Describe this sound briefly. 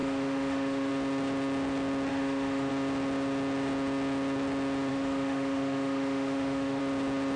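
Electric motor and propeller of a Maxi Swift flying wing running at steady cruise throttle, a steady hum heard from on board.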